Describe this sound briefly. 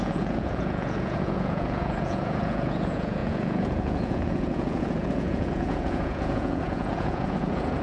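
Go-kart running on the track: a loud, steady motor drone with a heavy rumble, picked up by a camera mounted on the kart's body.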